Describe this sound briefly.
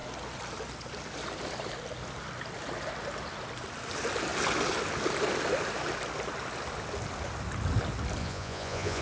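Small waves washing against the rocks of a seawall, swelling and easing in a rough noise.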